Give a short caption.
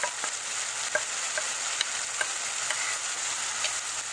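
Marinated chicken sizzling as it hits hot ghee and masala in a kadai, with a steel spoon scraping and clicking against the bowl and pan as it is scraped in and stirred: a steady hiss with scattered sharp ticks.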